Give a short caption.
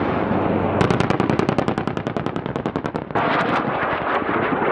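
Machine-gun fire from a helicopter in long rapid bursts.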